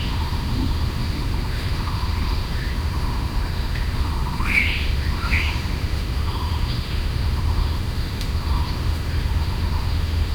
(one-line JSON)
{"title": "埔里鎮桃米里, Nantou County, Taiwan - In the woods", "date": "2016-04-19 06:38:00", "description": "Bird sounds, Sound of insects, Morning road in the mountains", "latitude": "23.94", "longitude": "120.92", "altitude": "518", "timezone": "Asia/Taipei"}